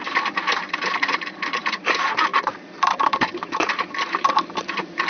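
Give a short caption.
Irregular light metallic clicks and taps from a four-jaw lathe chuck being worked by hand: the jaws adjusted and the chuck turned while a part is centered against a dial test indicator. A faint steady hum runs underneath.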